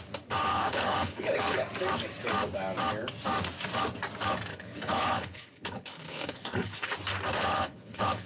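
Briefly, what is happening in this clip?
A printer running.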